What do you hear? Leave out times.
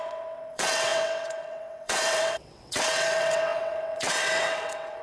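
Cartridges clicking into the cylinder of a Rock Island Armory M200 .38 Special revolver as it is loaded.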